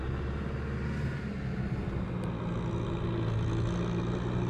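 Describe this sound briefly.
Kubota M6040SU tractor's diesel engine running steadily while it pulls a trailer loaded with rice sacks through mud, its pitch shifting a few times as the throttle changes.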